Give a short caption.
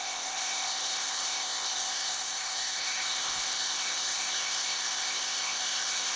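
Electric dog grooming clippers running with a steady whine, the blade cutting through a miniature schnauzer's curly coat.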